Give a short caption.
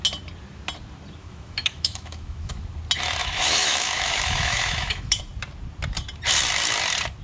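Cordless electric ratchet tightening exhaust header nuts.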